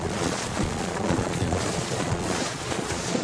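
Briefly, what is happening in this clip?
Water splashing and churning against the boat's hull as a hooked blue marlin thrashes at the surface, with wind rumbling on the microphone in a few low thumps.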